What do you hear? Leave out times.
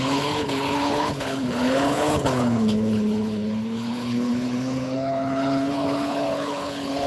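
Car engine held at high revs with the tyres squealing in a long burnout.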